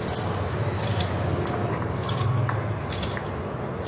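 Knife cutting through crisp, peeled watermelon rind into small cubes: a run of short crunchy cuts, irregular, about two a second.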